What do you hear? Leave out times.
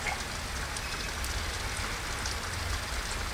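Steady splashing of water from a pond pump's return hose falling onto the pond surface, with a low rumble underneath.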